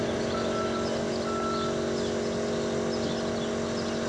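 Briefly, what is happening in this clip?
Caterpillar TH407 telehandler's diesel engine running steadily while the machine drives.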